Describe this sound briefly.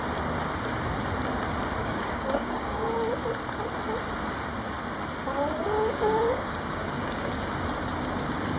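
A hen clucking softly in a few short groups, just after laying an egg.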